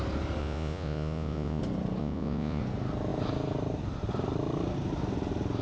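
Honda TMX 125 single-cylinder motorcycle engine running on the move, its note rising and falling a few times, over a steady low rumble of wind and road.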